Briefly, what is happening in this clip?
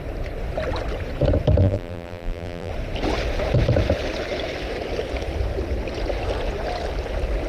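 River water running and rippling past a kayak's hull.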